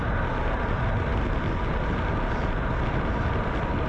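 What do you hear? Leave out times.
Steady rush of wind over the microphone of a bicycle-mounted camera during a race at about 27 mph, with a few faint steady tones under it.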